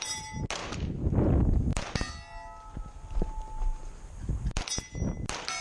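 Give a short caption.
A string of pistol shots at steel plates, each hit answered by the ring of a steel target.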